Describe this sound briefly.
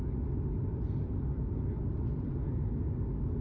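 Steady in-flight cabin noise of an Airbus A220, the drone of its Pratt & Whitney PW1500G geared turbofans and the rush of air past the fuselage.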